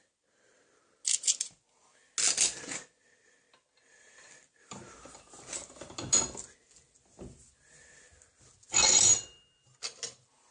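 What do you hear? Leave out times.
Hand file cutting a round metal rod clamped in a bench vise, in two long runs of fast back-and-forth strokes, after several knocks and clatters of tools being handled. It is the rod being filed down for a wheellock's spanning shaft.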